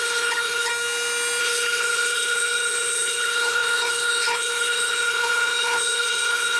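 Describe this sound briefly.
Dremel 200-series rotary tool with a sanding drum, sanding into a plastic box. It spins up quickly to a steady high whine with a grinding hiss.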